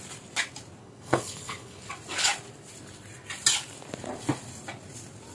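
A metal spoon giving faint, scattered clicks and knocks against a bowl while raw chicken pieces are stirred, about five small knocks spread across a few seconds.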